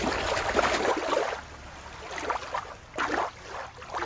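Shallow water splashing as a hand swishes a plastic toy through it. About a second in, this gives way to quieter, uneven water sounds.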